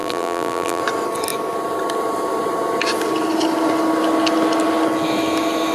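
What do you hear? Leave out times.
Sony VPL-EX1 3LCD projector's cooling fan running with a steady hum made of several tones.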